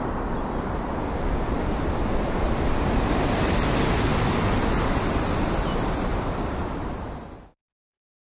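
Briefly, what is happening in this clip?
Steady rushing noise, like surf.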